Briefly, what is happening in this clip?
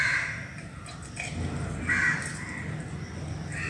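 Crows cawing.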